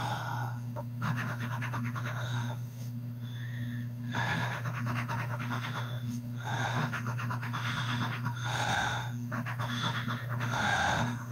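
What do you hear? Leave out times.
A coin scratching the coating off a scratch-off lottery ticket.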